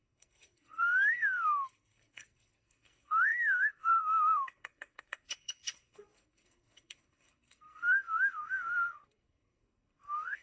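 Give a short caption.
Whistling going back and forth: a string of warbling whistled phrases, each wavering quickly up and down in pitch, with short, sharper rising whistles between them.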